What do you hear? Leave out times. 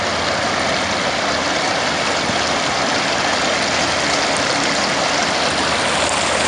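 Shallow river water rushing steadily over and between rocks.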